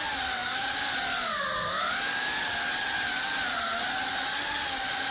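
FPV quadcopter's brushless motors and propellers whining, recorded on the drone's own onboard camera; the pitch rises and falls with the throttle, dipping low about a second in before climbing again.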